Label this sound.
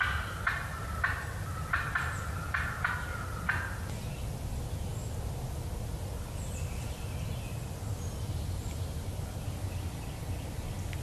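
turkey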